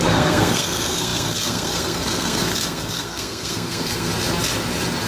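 MIG welding arc crackling steadily as a bead is laid on a heavy truck part, over the steady drone of the factory floor.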